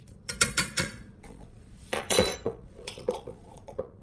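Metal spoon clinking and tapping against a glass garlic jar and a stainless steel soup pot while minced garlic is spooned in. There are a few quick clinks about half a second in, a louder ringing clink a little after two seconds, then lighter taps.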